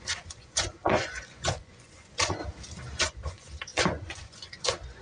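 Hands kneading and slapping a very soft, oiled pastry dough in a plastic bowl: about seven wet slaps, irregularly spaced.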